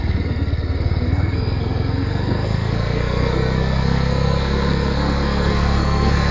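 A vehicle engine running. Its separate firing beats run together into a steadier, slightly louder sound from about two and a half seconds in as it speeds up.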